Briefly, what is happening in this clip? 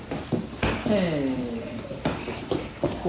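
A handheld taekwondo kick paddle being struck by bare-foot kicks.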